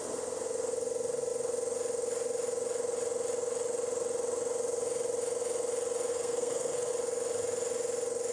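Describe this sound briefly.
Airbrush spraying paint.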